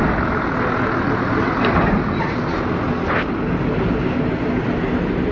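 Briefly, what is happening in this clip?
Hino 1J coach's diesel engine running as the bus drives slowly off the ferry onto the steel ramp, with a steady low hum.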